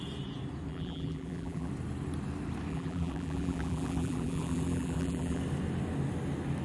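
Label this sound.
engine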